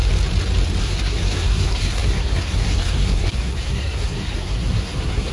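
Heavy rain on a moving car heard from inside the cabin, a steady rush over the low rumble of the engine and tyres on the wet road.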